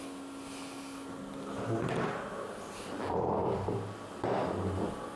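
Ecovacs Deebot X1 Omni robot vacuum's base station washing the mop pads before a clean. A steady motor hum stops a little over one and a half seconds in, followed by a sharp mechanical knock, a short noisy whir about two-thirds through, and another sharp click.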